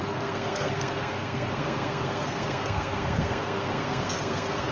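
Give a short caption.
Steady background hiss with a constant low hum, like a running fan, and a few soft low knocks from paper strips being pressed and folded by hand on a table.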